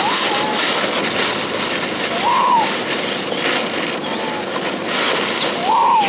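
A short animal call that rises and falls in pitch, repeated every one to three seconds at the same pitch. It is mixed with rustling, scuffling noise, loudest about half a second to a second in.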